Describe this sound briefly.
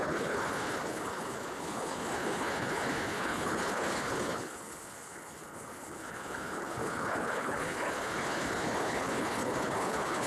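Sea waves breaking and washing up a sand beach, the surf rising and falling in about four slow surges, with wind buffeting the microphone.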